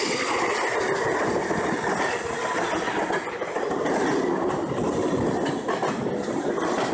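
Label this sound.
passing train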